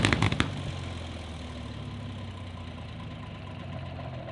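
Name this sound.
aircraft engine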